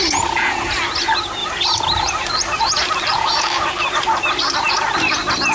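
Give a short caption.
Chorus of wild birds calling.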